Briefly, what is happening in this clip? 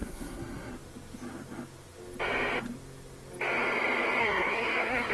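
CB radio static hiss from the speaker, starting and stopping in blocks.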